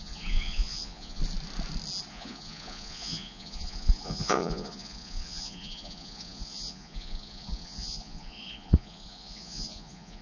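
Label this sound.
animal chirping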